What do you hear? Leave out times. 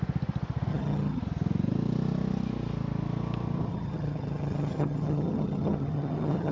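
Vespa GTS 250 i.e. scooter's single-cylinder four-stroke engine running at low speed with a pulsing beat.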